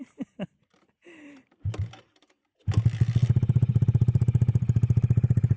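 Kawasaki KSR Pro's 110 cc single-cylinder four-stroke engine being started on a weak battery: a few brief sputters, then about two and a half seconds in it catches. It runs steadily through a custom exhaust with a rapid, even pulse.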